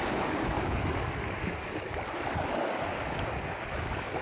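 Small lake waves lapping and washing onto a pebbly shore, a steady wash of water.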